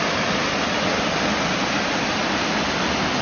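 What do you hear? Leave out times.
Waterfall rushing steadily, an even wash of falling water.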